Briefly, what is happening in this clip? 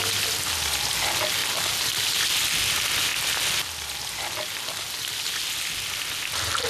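Diced pork fat (salo) frying in a cast-iron pan with a steady sizzle, while a wooden spatula knocks and scrapes against the pan in sharp clicks, some of them ringing briefly.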